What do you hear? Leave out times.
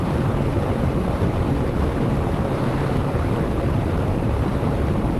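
Wind rushing over the microphone, over the steady drone of a Bajaj Dominar 400's single-cylinder engine cruising at speed.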